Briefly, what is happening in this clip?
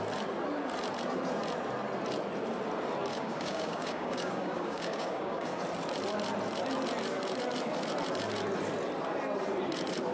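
Indistinct murmur of people talking in a large, echoing hall, with runs of rapid camera shutter clicks from press photographers.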